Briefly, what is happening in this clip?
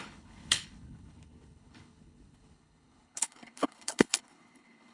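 Small neodymium disc magnets snapping onto a steel sheet and against one another as they are set down one by one: a string of irregular, sharp metallic clicks, some of them loud.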